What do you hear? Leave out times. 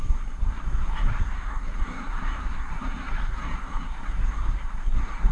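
Wind buffeting the microphone of a camera on a moving mountain bike.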